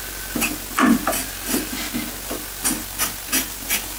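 Shop-made wooden bar clamp being tightened: a faint wooden knock about a second in, then soft, evenly spaced ticks, about three a second, as the clamp's screw is turned.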